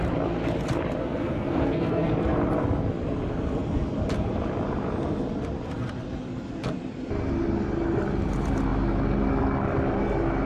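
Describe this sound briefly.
Several Mi-24 attack helicopters flying past, their rotors and turbine engines giving a loud, steady drone.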